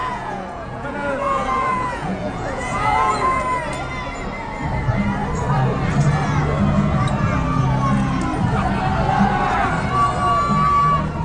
Cologne, Siebachstr., Deutschland - Veedels-Zoch Nippes / carnival parade
Carnivals parade in Cologne-Nippes with the carnival associations and the schools of the quarter: a parade of floats and marching bands, people lining the streets shouting for "kammelle" (sweets) and "strüssjer" (flowers), that are thrown from the floats.
Cologne, Germany, 4 March 2014, 15:20